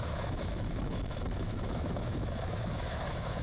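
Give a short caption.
Erickson S-64 Air-Crane (Skycrane) helicopter hovering low, its rotors and twin turbines running steadily with a constant high whine over the rotor noise, while it refills with fire retardant through its snorkel.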